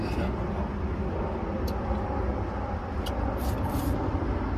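A person slurping and eating cold noodles from a bowl, a few short slurps, the longest about three and a half seconds in, over a steady low outdoor rumble.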